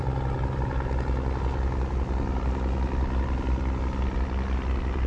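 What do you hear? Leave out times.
A steady engine drone that holds one pitch throughout, with no change in speed.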